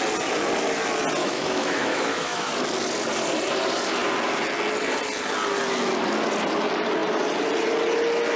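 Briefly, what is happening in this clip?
Several late model stock cars' V8 engines running hard around a short oval. Their overlapping engine notes rise and fall in pitch as the cars go round.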